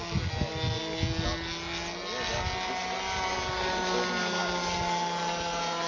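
Radio-controlled model airplane's engine and propeller running steadily in flight, a droning tone whose pitch shifts slightly as the plane passes. There is some low rumbling in the first second and a half.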